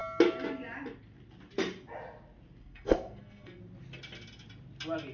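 Metal clanking during air-conditioner installation work on a ladder: a ringing metallic clang dies away over the first second, then a few separate sharp knocks of tools or hardware against metal.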